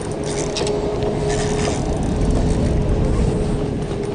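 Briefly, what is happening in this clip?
Spinning reel being cranked in several short spurts, its gears whirring, as a hooked fish is reeled toward the landing net, over a steady low hum.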